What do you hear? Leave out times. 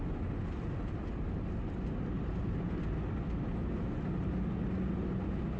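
Steady low rumble of a vehicle's engine and tyres on the highway, heard from inside the cabin while driving.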